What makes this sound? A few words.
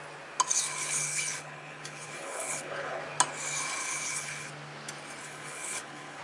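knife sharpening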